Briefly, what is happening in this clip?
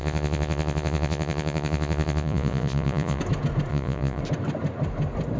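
Fishing boat's engine running with a rapid, even thumping beat.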